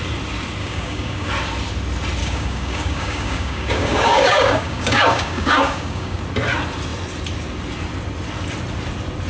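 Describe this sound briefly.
Spatula scraping and tossing rice vermicelli around a wok while stir-frying.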